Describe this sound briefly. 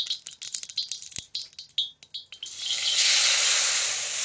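Hot wok sizzling.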